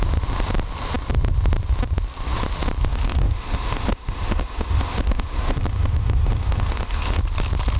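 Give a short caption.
Hurricane-force wind buffeting a Moultrie M-999i trail camera's built-in microphone: a constant, gusting low rumble broken by frequent sharp crackles and ticks.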